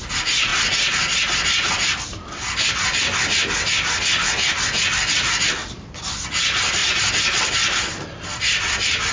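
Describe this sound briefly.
Knucklehead engine's outer cover being hand-lapped flat on worn 220-grit sandpaper stuck to a flat table.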